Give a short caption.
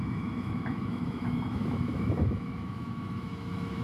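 Excavator's diesel engine running steadily under working load, with occasional short knocks and clanks.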